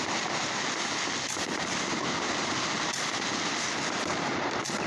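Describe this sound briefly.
Handheld Roman candle firing: a continuous loud fizzing hiss from the burning tube with sharp pops and crackles.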